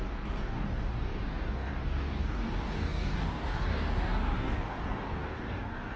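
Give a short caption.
Road traffic at a city intersection, a steady low rumble of engines and tyres.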